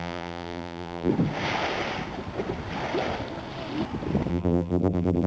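Wind buffeting the microphone over sea water sloshing around a small boat, with two brief surges of hiss about one and a half and two and a half seconds in.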